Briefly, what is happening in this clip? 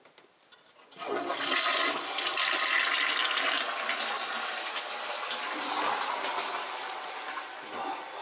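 Water rushing.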